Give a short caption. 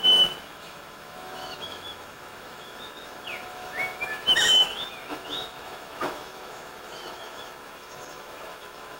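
Small forest birds chirping and calling in short, high notes again and again, faint.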